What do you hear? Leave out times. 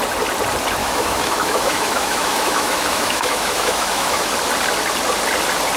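Small forest stream trickling steadily.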